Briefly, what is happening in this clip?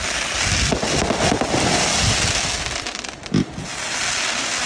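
A fireworks display: fans of comets shot up in volleys, with a steady hiss and many sharp cracks and bangs.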